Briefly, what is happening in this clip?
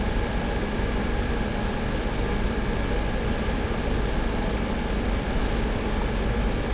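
Steady hiss with a low hum underneath, unchanging throughout, with no voices.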